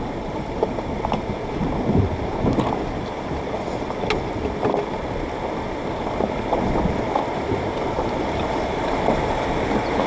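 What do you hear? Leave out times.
Suzuki Jimny rolling slowly over a rocky riverbed, heard through a windscreen dashcam: a steady low rumble of engine and tyres, broken by scattered knocks and clicks from stones and the suspension.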